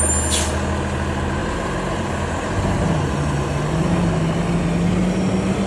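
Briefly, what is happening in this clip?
Automated side-loading garbage truck's diesel engine running as the truck pulls away.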